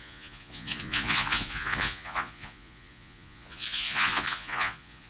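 Pages of a glossy magazine being turned by hand: paper rustling and crinkling in two bursts, about half a second in and again about three and a half seconds in, with a short click just before the end.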